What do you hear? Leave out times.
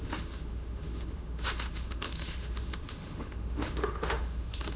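Trading cards and a rigid plastic card holder being handled: faint scattered clicks, slides and rustles of card stock and plastic, over a steady low hum.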